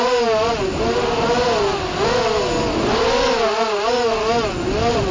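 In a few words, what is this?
drone motors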